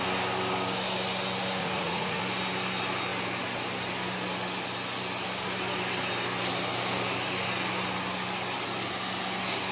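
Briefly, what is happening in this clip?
Kenmore upright vacuum cleaner running steadily while pushed back and forth over carpet, its rush of air swelling and easing with each stroke.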